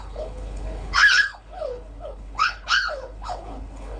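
A poodle barking in several high, sharp yips, with short whines that fall in pitch between them.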